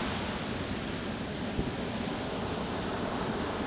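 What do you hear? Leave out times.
Ocean surf breaking and washing up a sandy beach.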